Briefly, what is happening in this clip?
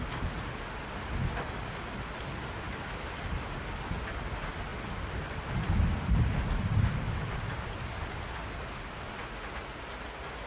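A steady hiss like heavy rain.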